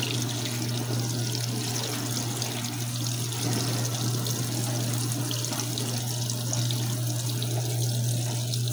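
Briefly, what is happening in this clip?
Water pouring steadily into a top-loading washer's tub as it fills, a hissing rush, with a steady low hum throughout.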